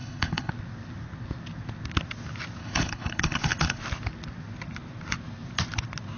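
Computer keyboard keys clicking now and then, with a quick run of clicks around the middle.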